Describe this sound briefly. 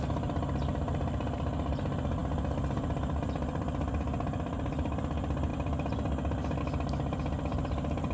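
A small engine running with a steady, even drone.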